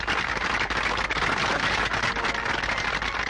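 Audience applause: many hands clapping steadily, easing off slightly just before the end.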